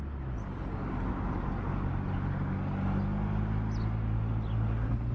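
Car engine and tyre noise heard from inside the cabin while driving: a steady low engine hum over road rumble.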